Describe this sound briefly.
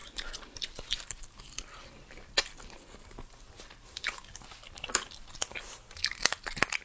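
Close-miked eating of sauced crab: crisp cracks and crunches as shell pieces are bitten and pulled apart, with wet chewing in between.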